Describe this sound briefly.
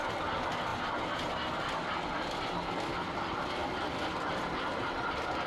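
Tinplate model trains running on three-rail tubular track: a steady, rapid clatter of wheels and running gear.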